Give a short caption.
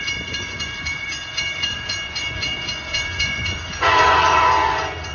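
Railroad crossing bell ringing steadily while the crossing signals flash, over a low rumble.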